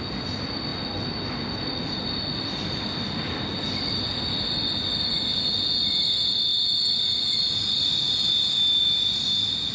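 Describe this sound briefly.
Empty intermodal well cars rolling past on a curve: a steady rumble of wheels on rail.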